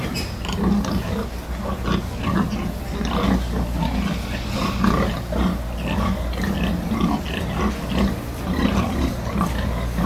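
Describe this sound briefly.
Pigs grunting now and then in their pens over a steady low hum.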